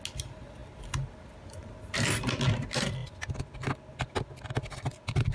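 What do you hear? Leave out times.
Scattered small clicks, taps and scrapes of a smartphone's plastic parts and adhesive film being handled by hand during disassembly.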